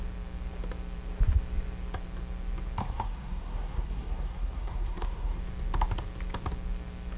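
Computer keyboard being typed on, scattered key clicks as an email address is entered, with a dull knock about one and a half seconds in, over a steady low hum.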